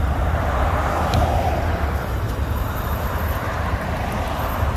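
Steady street traffic noise with a low rumble, and a single short click about one and a half seconds in.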